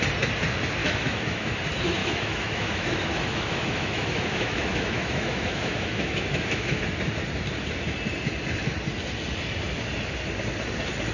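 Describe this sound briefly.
Norfolk Southern freight train of autorack cars rolling past, steel wheels clicking over the rails with a steady rumble.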